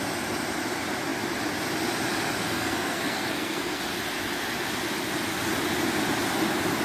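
Small sea waves breaking and washing up onto a sandy beach: a steady rushing surf that swells a little near the end.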